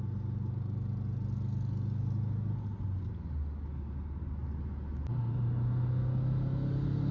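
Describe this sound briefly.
Turbocharged Subaru WRX flat-four, fitted with a big turbo, running steadily.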